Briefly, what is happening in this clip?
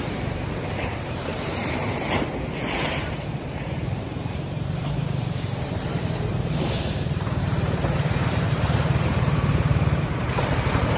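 Steady low rumble of surf and wind buffeting the microphone.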